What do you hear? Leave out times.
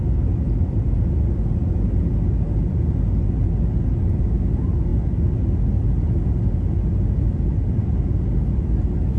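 Steady low rumble of engine and airflow noise inside the cabin of a Boeing 737-800 descending on approach, with a faint high steady tone above it.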